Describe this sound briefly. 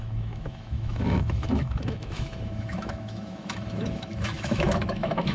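Knocks and rattles of fish and gear being handled on a bass boat deck while culling.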